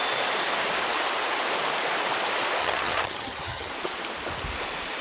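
Shallow stream rippling over stones: a steady rush of running water. About two and a half seconds in it cuts off abruptly to a quieter background of flowing water with a few soft low thuds.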